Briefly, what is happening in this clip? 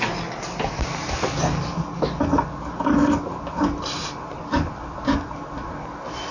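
Scattered small clicks and knocks of hands working cables and a plug connector on a sheet-metal amplifier chassis.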